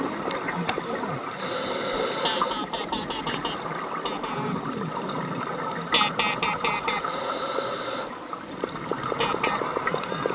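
Scuba diver breathing through a regulator underwater: two long hissing breaths in, about a second and a half and seven seconds in, with crackling, bubbling exhalations between them.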